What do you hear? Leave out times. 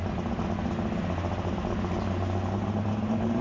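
Alcohol-burning, turbocharged Case IH light super stock pulling tractor engine at full throttle on a pull, with a high whistle over the engine note.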